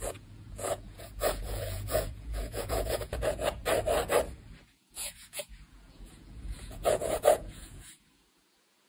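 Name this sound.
pencil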